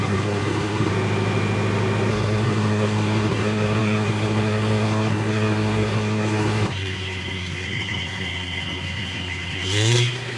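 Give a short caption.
Heavy amphibious military vehicle's engine running steadily.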